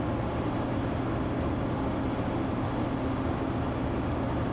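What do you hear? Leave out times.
Loud, steady drone of heavy machinery, an even rushing noise with a constant low hum running under it.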